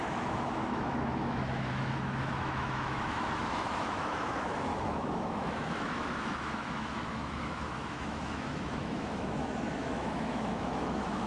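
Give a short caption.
Jet engines of airliners taxiing at idle power, a Boeing 737 and an Airbus A320, making a steady rushing noise.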